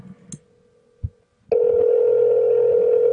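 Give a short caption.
Corded desk telephone.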